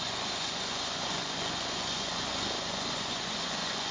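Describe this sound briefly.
Eurocopter EC135 twin-turbine helicopter running on the ground, with a steady high turbine whine over the rotor noise.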